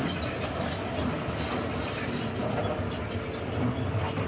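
Inside a moving Bangkok BTS Skytrain car: the steady running rumble of the train on the elevated track, with a faint high steady tone over it.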